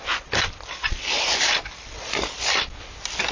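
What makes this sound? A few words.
compost turning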